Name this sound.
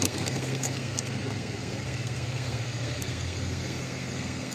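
plastic bag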